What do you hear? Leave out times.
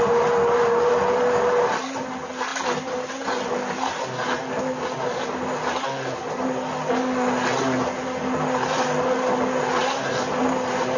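Hand-held immersion (stick) blender running in a glass bowl, puréeing pieces of banana and tangerine.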